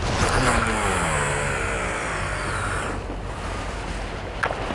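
A motor passing by, its pitch sliding down as it goes, fading out after about three seconds; then a single sharp click about four and a half seconds in.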